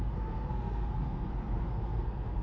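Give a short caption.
Mercedes Vario 4x4 expedition truck driving at speed on an open road: a steady, loud rumble of engine, tyres and wind.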